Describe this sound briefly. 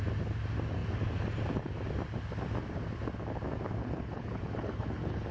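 Two GE Evolution-series diesel-electric freight locomotives pulling a long train away from a stop, their engines running under load with a low steady rumble.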